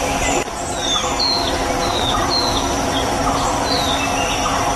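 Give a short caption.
Forest ambience.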